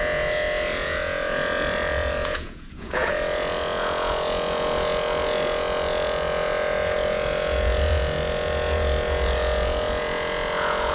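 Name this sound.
hair clippers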